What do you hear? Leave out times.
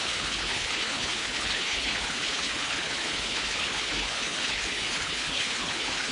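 Water pouring over a sloped concrete spillway dam and splashing into the pool at its foot: a steady, even rush of falling water.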